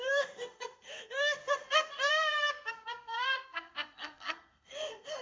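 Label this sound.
laughter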